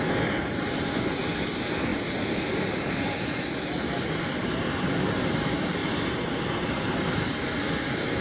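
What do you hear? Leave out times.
Airbus A319-100 jet engines running at taxi power as the airliner rolls past: a steady rushing noise with a high whine that wavers up and down in pitch.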